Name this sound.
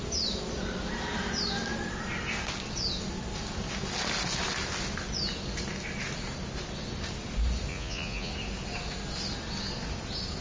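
bird chirps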